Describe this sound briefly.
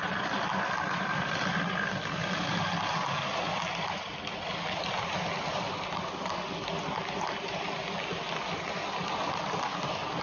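Model train rolling past on its track: a faint steady rumble of wheels and motor with irregular sharp clicks from the wheels on the rails.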